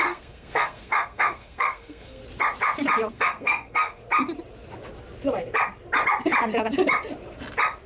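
Dog barking in quick runs of short barks, about three a second, with brief pauses between the runs.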